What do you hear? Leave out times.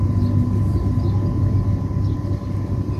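Steady low rumble of outdoor background noise, with a faint steady high tone and a few faint short chirps.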